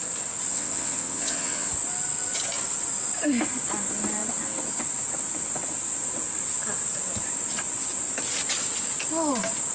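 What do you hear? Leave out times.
Steady, high-pitched drone of a forest insect chorus, with scattered light clicks and rustles.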